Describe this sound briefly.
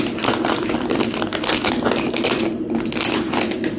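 Clear plastic wrapper crinkling as it is handled and peeled off a small pack of cards.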